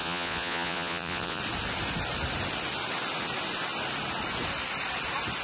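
Waterfall: falling water rushing at a steady, dense level.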